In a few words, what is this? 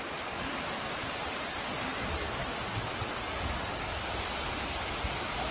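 river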